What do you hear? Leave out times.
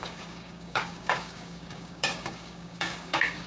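A spatula stirring and scraping ground pork and sliced hot dogs in a stainless steel frying pan.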